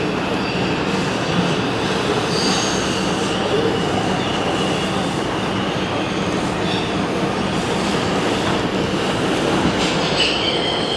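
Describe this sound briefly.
R142 subway train running through a tunnel, heard from inside the car: steady rumble of wheels on the rails.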